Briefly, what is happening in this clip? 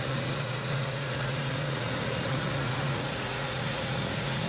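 Volvo BM 810 tractor's diesel engine running hard under full load as it drags a weight-transfer pulling sled, a steady, loud engine note held through the pull.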